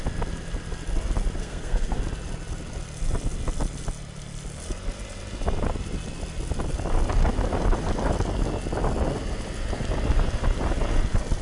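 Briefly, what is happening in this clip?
Motorcycle riding along at speed: wind buffeting the microphone over the steady drone of the bike's engine, swelling louder in gusts a few times.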